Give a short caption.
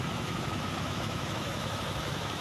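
Tubewell pump's diesel engine running steadily, with water gushing from the outlet pipe into a concrete tank. The sound fades out and cuts back in several times.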